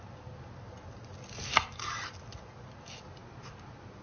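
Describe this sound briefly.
Chef's knife cutting slices from a seared steak on a wooden cutting board.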